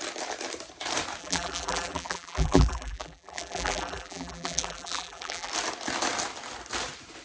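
An Amazon paper mailer being opened by hand, its brown paper crinkling and rustling in a dense run of crackles, with one dull thump about two and a half seconds in.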